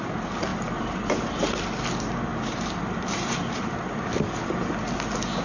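A cardboard takeaway burger box being opened and handled: a few light knocks and paper or cardboard rustles, the sharpest knock about two-thirds of the way through, over a steady low hum.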